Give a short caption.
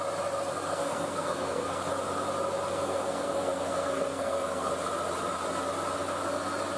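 Heavy truck's diesel engine running under load on a climb, a steady drone whose pitch wavers only slightly.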